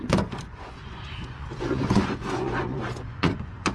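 Old power-window regulator and motor assembly being worked out of the SUV door shell: metal clanks and scrapes against the door, with sharp knocks about a third of a second in, around two seconds and near three and a half seconds, over a steady low hum.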